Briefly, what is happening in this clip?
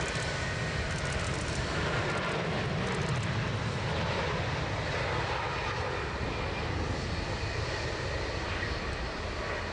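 Jet airliner engines at taxi power: a steady high whine of several tones over a low rumble.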